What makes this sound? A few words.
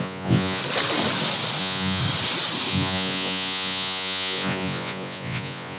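frying bacon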